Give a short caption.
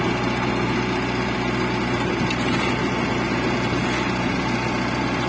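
Hanta F1740C mini asphalt paver's engine running steadily while it paves, with a few faint clicks.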